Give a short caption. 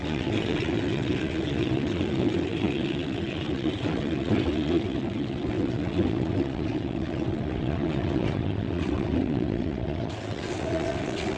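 GE U20C diesel-electric locomotive passing close by with its engine running.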